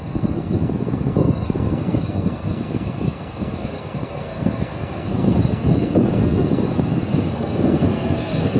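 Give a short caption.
Boeing 747-400F freighter's jet engines rumbling as it rolls along the runway after landing, with a faint steady high whine over the rumble.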